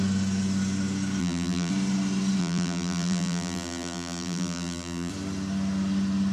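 Lawn mower engine running at a steady speed.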